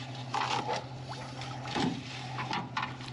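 A boat's motor runs at trolling speed as a steady low hum. Over it come several separate knocks and clatters as a metal-handled landing net is handled against the aluminum boat, then a quick flurry of clicks near the end.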